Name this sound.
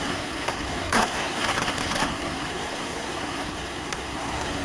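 chainsaw chain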